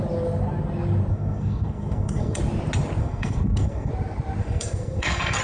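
A metal spoon clinking and tapping against a small bowl as seasoning powder is knocked into a wooden mortar, a series of sharp clicks in the second half.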